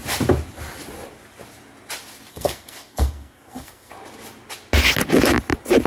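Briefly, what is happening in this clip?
Scattered knocks, rustles and a few dull thuds of handling and moving about.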